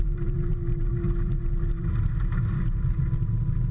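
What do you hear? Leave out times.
Car engine heard from its own bonnet.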